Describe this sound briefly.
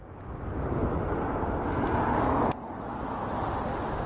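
Steady roar of the Boeing RC-135 Rivet Joint's four jet engines as it flies past and away, broken by three abrupt cuts; in one stretch the roar swells steadily louder before cutting off.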